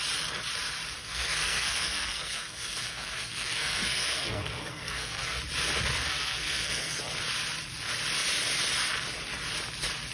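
Soap-soaked sponge squeezed and released in sudsy water: wet squishing of foam and water that swells and fades about every two seconds.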